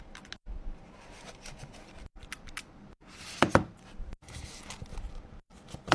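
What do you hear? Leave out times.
Close handling sounds: objects tapping, clicking and knocking as they are fitted into the plastic compartments of a storage case.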